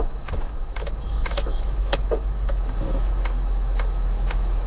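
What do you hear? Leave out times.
Steady deep rumble of a car driving, heard from inside the cabin.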